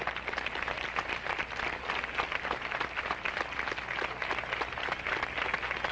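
A large crowd of graduates applauding: dense, steady clapping.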